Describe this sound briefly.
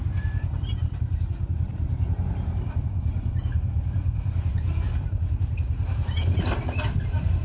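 Jeep Wrangler engine running steadily at low speed as it crawls down a rock ledge.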